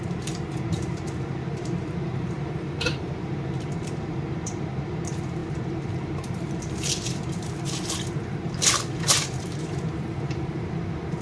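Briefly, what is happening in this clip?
Wet mushrooms being handled and squeezed by hand in a stainless steel bowl: squishing and dripping, with several runs of quick sharp clicks against the bowl, over a steady hum.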